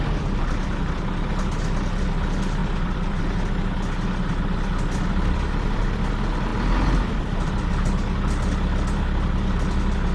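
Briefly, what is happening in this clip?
Scania CN94UB OmniCity city bus standing with its engine idling steadily, with a few short hisses of compressed air from its air system.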